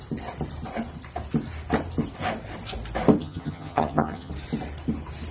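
A husky puppy and a malamute puppy chewing raw chicken drumsticks, bone and all: irregular wet crunches and clicks, several a second.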